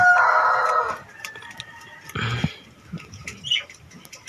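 A rooster crowing nearby, its call fading out about a second in, then faint scattered clicks and rustles.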